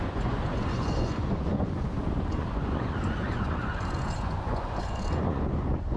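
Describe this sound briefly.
Wind buffeting the microphone in a steady heavy rumble, over small waves washing and splashing against shoreline rocks.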